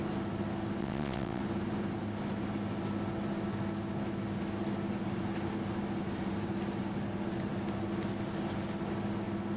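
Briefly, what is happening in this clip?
City route bus cruising, heard from inside the passenger cabin.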